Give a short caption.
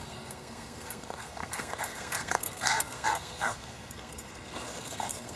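A Boston terrier's paws running through grass and dry fallen leaves.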